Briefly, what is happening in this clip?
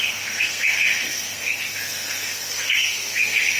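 Many red-whiskered bulbuls chirping and calling busily, short calls overlapping throughout, over the steady hiss of a garden hose spray nozzle that cuts out briefly a few times.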